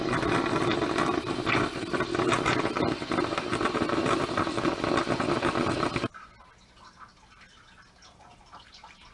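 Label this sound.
espresso machine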